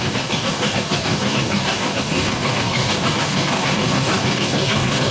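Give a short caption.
Battery-powered toy trains running on plastic track.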